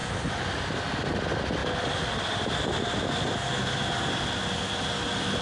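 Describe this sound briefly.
Hitachi EX2500 hydraulic mining shovel running and working its bucket: steady diesel and hydraulic drone whose pitch rises and falls as the hydraulics take up load.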